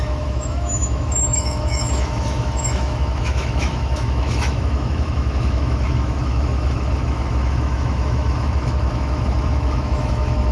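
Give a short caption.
Passenger train running along the track, heard from an open coach doorway: a steady low rumble of wheels on rail.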